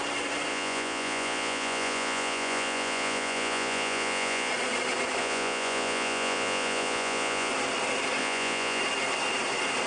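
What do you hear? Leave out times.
Short Tucano's Garrett TPE331 turboprop engine and propeller running steadily in flight: a constant drone and hiss.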